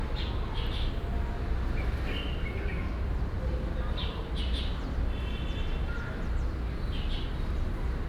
大庄國小, Xiangshan Dist., Hsinchu City - Next to the Primary School
Next to Primary School, The sound of birds, Binaural recordings, Sony PCM D100+ Soundman OKM II